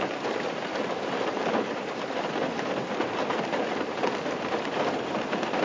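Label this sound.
siren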